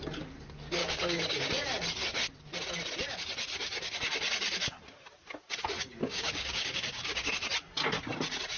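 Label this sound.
wood strips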